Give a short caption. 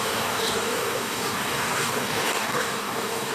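Honey bees buzzing in a steady hum around an open hive whose brood frames are lifted out.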